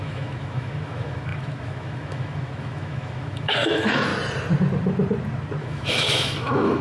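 A woman laughing in two short bursts, about four and six seconds in, over a steady low hum.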